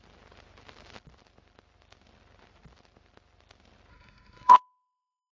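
Film countdown leader: faint crackle and scattered pops like old film running through a projector, then a single short beep about four seconds in, the leader's sync 'two-pop'.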